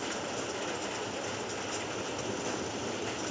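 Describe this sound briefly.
Super Manku maize thresher running steadily and loud while it shells maize, a dense, even clatter with many fine ticks over a constant machine noise.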